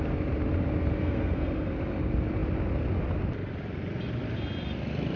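Bajaj Pulsar RS200 motorcycle's single-cylinder engine running at a steady cruise, heard under heavy wind rumble on the rider's microphone.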